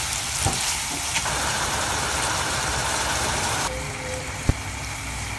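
Diced apples and brown sugar sizzling in a pan as their juices cook down, with one sharp click a little before the end.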